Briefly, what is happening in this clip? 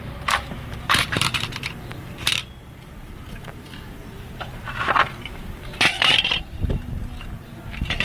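Irregular sharp metallic clinks and knocks, about a dozen, a few with a brief ring: tools and loose metal parts being handled during gearbox removal work.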